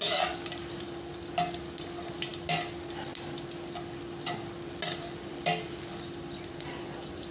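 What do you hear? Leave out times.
Spatula scraping and tapping irregularly against a kadai while dried red chillies, a bay leaf and cumin seeds sizzle gently in hot oil for a tempering. A steady hum runs underneath.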